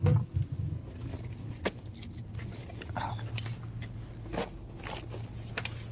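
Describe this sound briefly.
Belongings being handled and packed up close to the phone: jangling, clicking and rattling.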